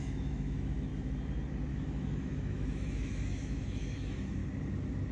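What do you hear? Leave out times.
Heavy truck diesel engine, the bitumen sprayer's, running steadily with a low, even hum.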